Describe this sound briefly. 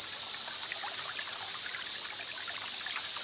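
Water trickling and lightly splashing around a kayak moving on a calm river, in many small irregular drips, over a steady high hiss.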